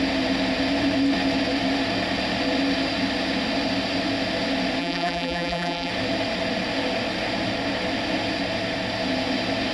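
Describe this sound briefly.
Tetras ultralight aircraft's engine and propeller running steadily in flight.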